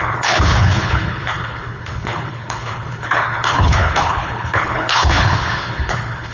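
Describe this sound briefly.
Table tennis smashing drill.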